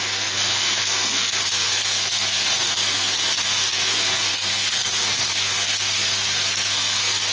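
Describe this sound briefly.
Steaks searing in a very hot oiled pan, sizzling steadily and evenly; a strong sizzle like this is the sign that the pan is hot enough.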